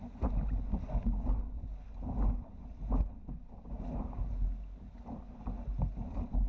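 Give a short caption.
River water rushing and splashing against an inflatable raft as paddles dig in, with irregular splashes and wind buffeting the microphone in a heavy low rumble.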